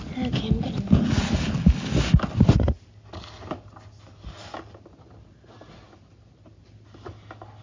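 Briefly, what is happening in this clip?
Phone being handled close to its microphone.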